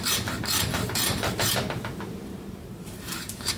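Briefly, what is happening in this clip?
Hand hacksaw cutting through a chrome-vanadium steel screwdriver shaft, a rasping scrape on each stroke.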